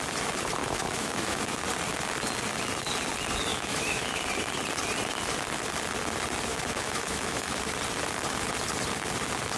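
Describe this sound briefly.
Steady rain falling, a dense patter of raindrops on surfaces.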